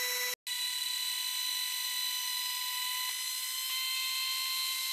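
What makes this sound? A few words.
router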